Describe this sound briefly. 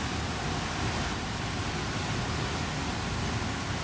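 Steady, loud rushing noise that stays even throughout, with no distinct events.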